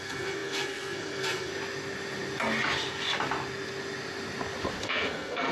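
Metal spoon stirring boiling lentils in a steel saucepan, clinking and scraping against the pan a few times, the loudest strokes about two and a half and five seconds in, over a steady low hum.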